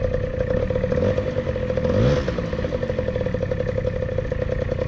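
Honda Dio scooter's two-stroke engine idling with an empty aluminium drinks can wired in front of its exhaust outlet, so the exhaust pulses hit the can in a rapid, even chuffing rhythm. The pitch rises briefly about halfway through.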